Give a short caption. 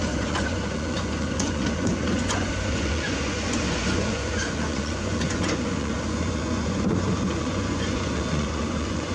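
Everdigm EHB06 hydraulic breaker on a Komatsu PC78US mini excavator hammering rock: a rapid, steady rattle of blows over the excavator's engine running.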